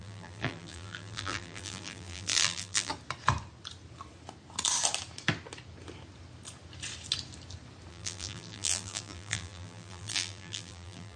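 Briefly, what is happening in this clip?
Close-miked eating of snow crab and Dungeness crab: chewing, smacking and crunching, with irregular sharp crackles of crab shell and meat all through.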